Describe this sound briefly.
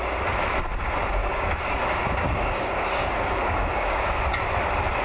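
New York subway train running on the tracks: a steady, loud rumbling noise with a few faint clicks.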